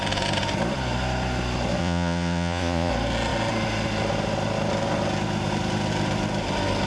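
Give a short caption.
Classic BMW racing motorcycle engine heard from on board, pulling hard with its pitch climbing and dropping back again and again as it shifts through the gears.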